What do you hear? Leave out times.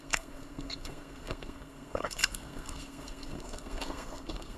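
Mouth sounds of eating a soft pork-floss cake (rousong xiaobei): bites and chewing with scattered small crackly clicks at an irregular pace. A steady low hum runs underneath.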